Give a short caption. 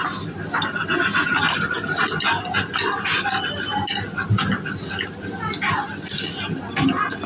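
Eating with the fingers: hand mixing and squishing rice on a steel plate.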